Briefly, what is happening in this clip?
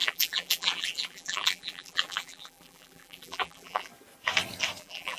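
A cat chewing and biting chunks of raw meat: quick clicking chews in bursts, with short pauses between them.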